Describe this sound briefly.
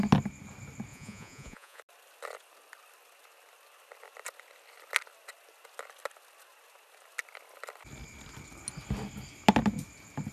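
Scattered small metal clicks and taps as screws, nuts and metal connector strips are fitted to the terminals of a four-cell LiFePO4 battery holder and tightened with a screwdriver. A steady high chirring of crickets runs underneath.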